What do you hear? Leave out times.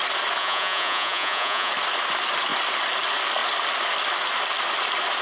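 Steady, even rushing hiss from a portable white-noise sound machine left running.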